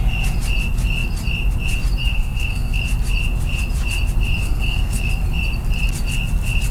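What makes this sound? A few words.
cricket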